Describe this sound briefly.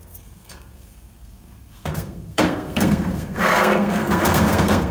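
Steel dryer drum being worked into the cabinet.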